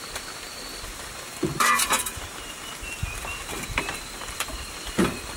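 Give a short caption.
Machete blade cutting slices off a root into a metal pot: scattered light knocks and clinks.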